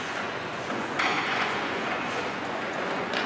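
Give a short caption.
Hockey game in play.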